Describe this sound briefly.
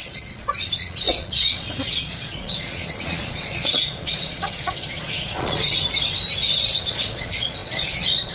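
Chickens clucking and calling now and then.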